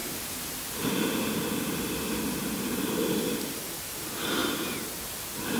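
A person's slow, deep breathing, audible through the microphone. One long breath lasts about three seconds starting about half a second in, and another begins near the end.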